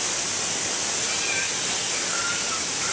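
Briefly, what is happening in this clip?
Waterfall pouring down onto rocks close by: a steady, loud rush of falling water, heavy in the hiss.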